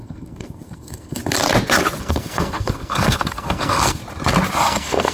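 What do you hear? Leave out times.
Hands unboxing a card-game gift bundle: packaging crinkling and tearing, the cardboard box and lid knocking and sliding, and foil booster packs rustling.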